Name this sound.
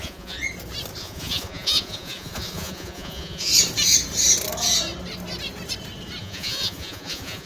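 zebra finch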